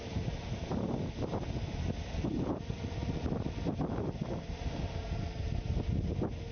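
Large multirotor drone hovering low overhead, its propellers giving a steady hum, heavily buffeted by wind on the microphone.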